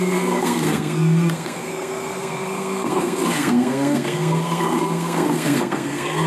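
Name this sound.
juicer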